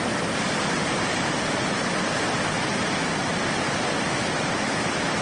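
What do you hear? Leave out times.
River in flood pouring over a weir: a loud, steady rush of turbulent water.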